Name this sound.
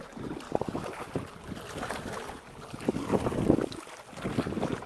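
wind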